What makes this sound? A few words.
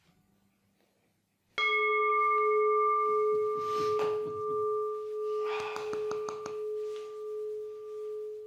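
singing bowl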